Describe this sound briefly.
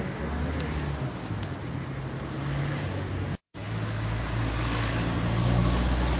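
Outdoor street ambience.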